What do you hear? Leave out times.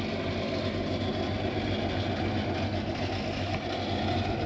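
Kitchen oven running with a loud, steady droning hum, the faulty noise the owners say it has made since they moved in and plan to have repaired.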